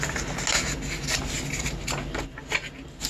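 Colored paper being handled and laid on a tabletop: faint rustling with a few soft taps and clicks, the clearest about half a second in.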